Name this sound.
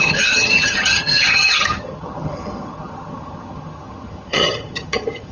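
spoon stirring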